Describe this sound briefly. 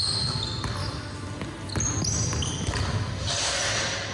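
Basketball bouncing on a hardwood gym floor during a dribble, a few separate knocks, with sneakers squeaking briefly on the floor. Swells of rushing noise come and go over them.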